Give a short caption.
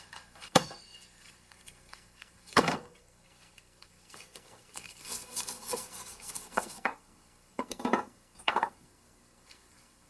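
Sheet-metal burner tray of a Coleman propane stove being handled and scrubbed by hand: scattered knocks and clatter with stretches of rubbing.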